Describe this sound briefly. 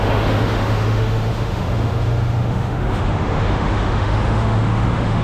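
City street traffic at a busy junction, with a bus engine running close by as a steady low hum under the noise of passing cars.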